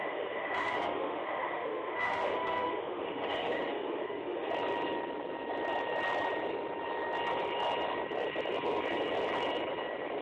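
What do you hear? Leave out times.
Kamov Ka-26 helicopter heard from inside the cockpit in low flight: its twin radial piston engines and coaxial rotors running with a steady whine over a dense drone.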